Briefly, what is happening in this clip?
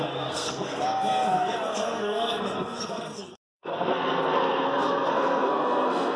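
NASCAR Cup Series stock cars' V8 engines running as the field circles the track below, a loud steady sound from the grandstand.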